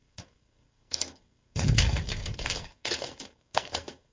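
Foil Pokémon booster pack wrapper crinkling as it is handled and torn open by hand: a series of short rustles, the longest about two seconds in.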